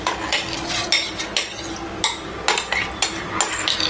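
A metal spoon clinks and scrapes against a white plate, about ten sharp irregular clicks, as rice is pushed off the plate into a pressure cooker pot.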